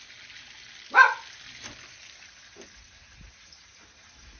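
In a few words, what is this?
frying pan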